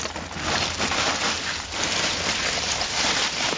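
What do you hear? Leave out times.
Ice cubes pouring from a bag into a soft-sided cooler: a steady, dense clatter of cubes tumbling onto ice.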